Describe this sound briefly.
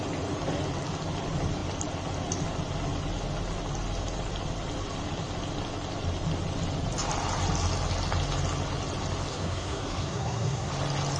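Spinach and onion fritters (palak bhajji) deep-frying in hot oil in a kadhai, a steady sizzle and bubbling.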